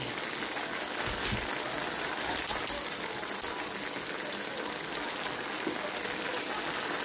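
Broth simmering in a frying pan under a heap of dry pancit canton noodles, a steady bubbling hiss. A few sharp clicks come about three seconds in.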